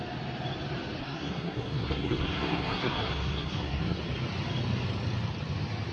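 Passing road traffic of trucks and motorbikes: a steady low engine rumble with tyre and road noise, growing louder about two seconds in as vehicles pass closer.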